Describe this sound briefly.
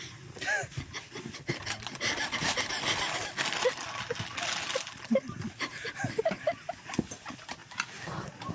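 A roof-rack awning being unpacked and set up by hand: fabric rustling and aluminium legs knocking and clicking as they are pulled out and set, with people talking at times.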